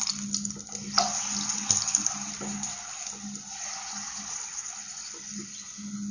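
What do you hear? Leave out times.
A papad shallow-frying in hot oil in a pan.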